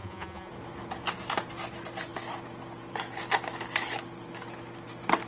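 Small cosmetic packaging being handled and opened: scattered light clicks and a brief rustle, with one sharper click near the end, over a faint steady hum.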